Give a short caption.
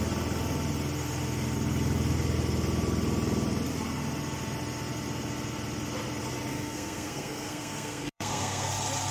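Hydraulic chopped-hay bagging baler running: a steady machine hum from its motor and conveyor that swells louder and eases off several times.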